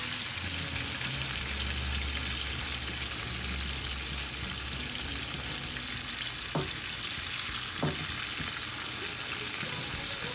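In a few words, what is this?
frying fish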